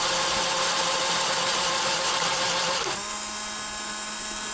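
Small electric motors of a Mould King 19002 pneumatic crane truck whirring steadily, then cutting off about three seconds in, leaving a faint steady hum.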